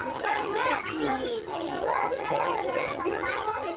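Many kindergarten children talking at once, their voices overlapping into steady classroom chatter.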